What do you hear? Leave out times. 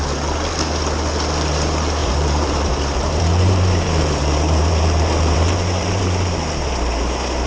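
Chevrolet Niva engine pulling under load through a deep flooded puddle on a forest track, over a steady rushing and splashing of water against the body.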